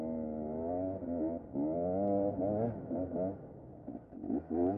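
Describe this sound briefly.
KTM 250 EXC two-stroke enduro motorcycle engine revving up and down as it is ridden over rough dirt trail. The pitch repeatedly climbs and drops with the throttle.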